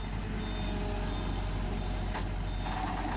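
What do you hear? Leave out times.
Komatsu excavator's diesel engine running steadily under load while a backup-type alarm beeps at an even pace as the machine tracks onto the truck.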